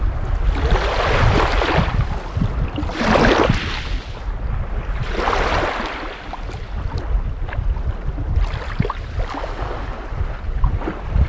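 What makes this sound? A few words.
lake waves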